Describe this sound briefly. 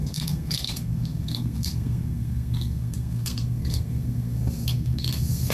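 Young striped skunks crunching and chewing dry pet-food pellets: irregular small crisp clicks and crunches over a steady low hum.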